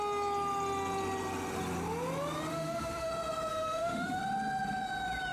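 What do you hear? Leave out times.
Fire truck siren wailing over a low engine rumble.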